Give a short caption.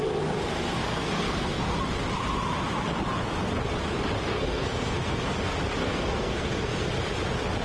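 Go-kart engine running hard during a race, with its pitch rising and falling as it revs up and down over heavy continuous rushing noise.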